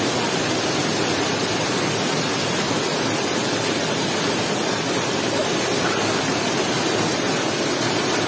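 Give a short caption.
Summer rain pouring down in a steady downpour, a constant even hiss.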